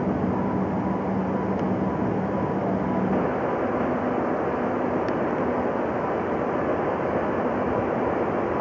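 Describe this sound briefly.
Steady drone of heavy machinery with a constant hum running through it.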